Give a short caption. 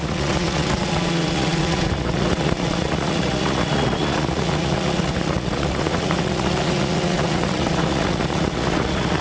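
Multirotor drone's electric motors and propellers humming steadily, picked up by the onboard camera, with wind noise on the microphone.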